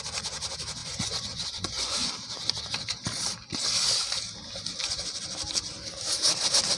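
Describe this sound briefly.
Dry cement powder rubbed and sifted through fingers in a plastic bowl, a soft continuous hiss.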